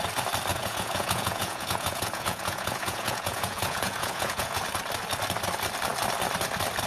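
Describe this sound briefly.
Fast, continuous clatter of a plastic frog-feeding board game: levers pressed over and over make the frogs' jaws snap and rattle through gel beads in the plastic tray.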